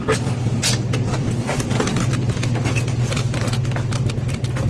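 An iguana's claws clicking and scraping on a woven seagrass food dish and carpet as it climbs onto the dish to its banana: small irregular taps with one sharper click about a second in, over a steady low hum.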